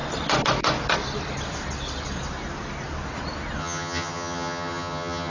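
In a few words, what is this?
door knock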